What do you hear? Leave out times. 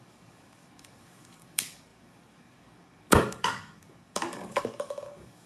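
Hands handling an empty aluminium drink can and a paper cup on a tabletop: scattered light taps and clicks.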